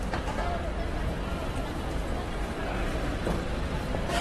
Salengro - Marietton, Lyon, France - Place de paris
Market in Place de Paris